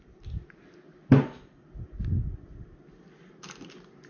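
Metal drivetrain parts being handled on a workbench: one sharp clunk about a second in as a part is set down, with softer knocks and a brief rustle near the end.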